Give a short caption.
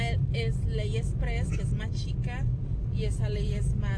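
Steady low rumble of a car driving at city speed, engine and road noise heard from inside the cabin.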